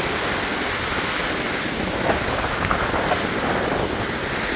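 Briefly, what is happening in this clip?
Steady rush of ocean surf breaking on a sandy beach, mixed with wind buffeting the microphone.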